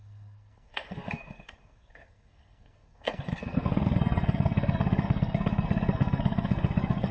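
Earthquake Versa front-tine tiller's 99cc four-stroke Viper engine starting: a short burst about a second in, then the engine catches a little after three seconds and settles into steady, fast running.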